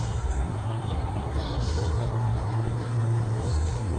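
Outdoor ambience: a steady low rumble with scattered short, high bird chirps.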